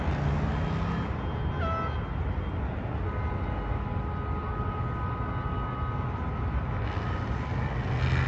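Heavy parade traffic of cars and pickup trucks crossing a river bridge, with a steady low rumble of engines and tyres. Several vehicle horns at different pitches are held for seconds at a time, and a rush of passing-vehicle noise comes up near the end.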